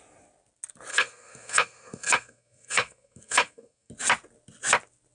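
Small kitchen knife slicing a white radish thinly against a cutting board: eight crisp strokes, the first about half a second in, then about one every two-thirds of a second.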